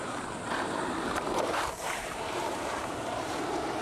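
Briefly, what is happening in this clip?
Skateboard wheels rolling on concrete, with sharp clacks of boards popping and landing.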